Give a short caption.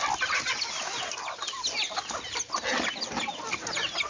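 A flock of domestic chickens clucking while they feed, many birds calling over one another, with a few louder calls standing out.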